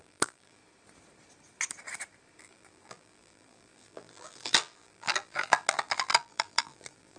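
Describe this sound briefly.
Hard plastic toy kitchen pieces being handled: scattered clicks, taps and rustles as the plastic parts knock against each other and against the fingers.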